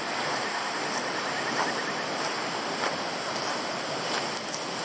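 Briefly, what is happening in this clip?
Steady rushing of river water, with some wind on the microphone.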